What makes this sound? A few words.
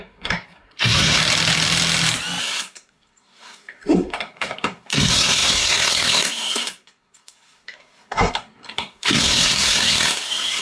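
power tool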